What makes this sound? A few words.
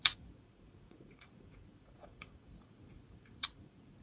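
clicks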